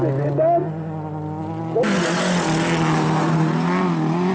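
Bilcross race cars' engines running and revving, their pitch rising and falling. About two seconds in, the sound jumps louder, with tyre noise on the loose gravel track as the pack of cars races through a corner.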